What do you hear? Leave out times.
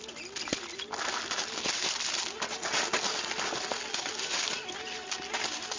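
Small plastic candy wrappers (fun-size Skittles, Sour Patch Kids and Airheads packets) crinkling and rustling continuously as handfuls are dumped and packed into a wire basket.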